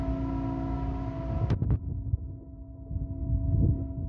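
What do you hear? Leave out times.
Steady hum of a ship's engines and deck machinery underway, several held tones over a low rumble.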